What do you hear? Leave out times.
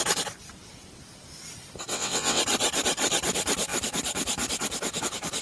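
Grey coloured pencil shading on paper: a fast, scratchy rubbing of many short back-and-forth strokes in long runs.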